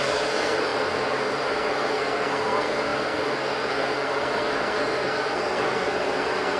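Fire engines running steadily, their pumps feeding the hoses, under the steady hiss of a hose jet spraying water.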